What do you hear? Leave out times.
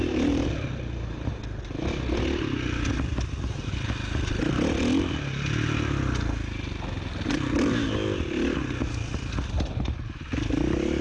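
KTM EXC 450 enduro bike's single-cylinder four-stroke engine revving up and down over and over as it is ridden.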